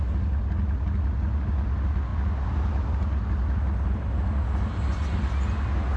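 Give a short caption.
Motorcycle engine idling steadily.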